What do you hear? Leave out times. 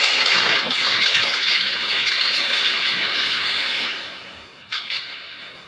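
Chain-link fence weaving machine running as it bends galvanized wire into zigzag mesh, a steady hissing mechanical noise.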